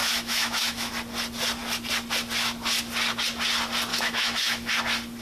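Thick rubber utility gloves being wiped with a paper towel, gloved hands rubbing together in quick strokes, about three to four a second. A steady low hum runs underneath.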